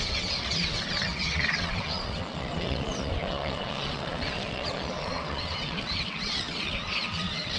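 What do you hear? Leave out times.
Outdoor wildlife chorus: many birds calling at once, a steady stream of short chirps and whistles, over a low rumble.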